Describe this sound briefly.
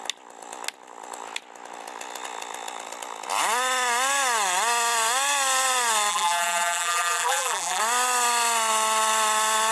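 A few sharp axe blows knocking felling wedges into a tree's back cut.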